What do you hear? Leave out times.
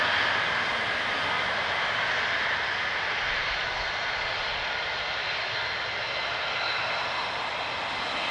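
Military fighter jet engines running at taxi power: a steady rush of jet noise with a faint high whine.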